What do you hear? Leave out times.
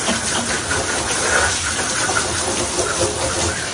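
Garden hose spraying water onto a window and the siding around it.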